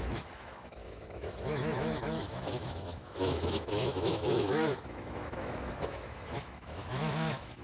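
Gas string trimmer (weed eater) idling, throttled up three times in short bursts, each a second or so long, as it cuts thick grass and weeds.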